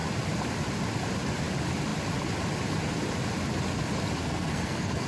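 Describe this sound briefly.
A river flowing fairly strongly: a steady, unbroken rush of water, heaviest in the low range.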